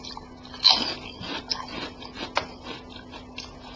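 A puffed prawn cracker bitten with one sharp crunch a little under a second in, then chewed with a run of small, crisp crunches.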